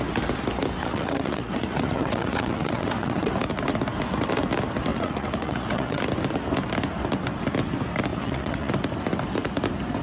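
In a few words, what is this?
fireworks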